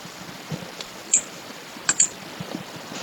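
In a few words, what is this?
stylus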